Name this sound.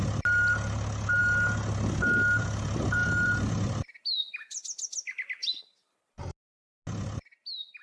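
reversing alarm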